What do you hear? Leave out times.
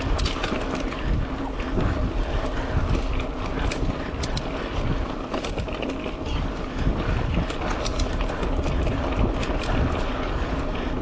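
Mountain bike ridden fast over rough trail: tyres on dirt and the bike rattling over bumps, with many sharp clicks and knocks, under wind noise on the microphone.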